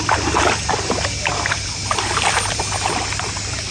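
Water splashing and sloshing as a child wades through a shallow pool: many small splashes, busy through the first three seconds and thinning out near the end, over a faint low steady hum.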